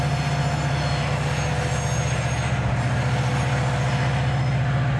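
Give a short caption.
A freight train rolling by at close range: a steady heavy rumble with faint, steady high tones over it.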